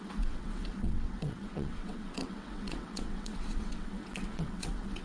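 Small, irregular plastic clicks and taps as hands move and pose an S.H.Figuarts Ultraman Z action figure, its limbs and joints being shifted, with a soft handling bump about half a second in.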